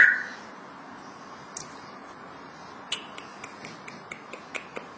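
A short, loud high-pitched squeak opens, then a run of light clicks, about five a second, from a pug's claws tapping on a wooden tabletop as it shifts its feet.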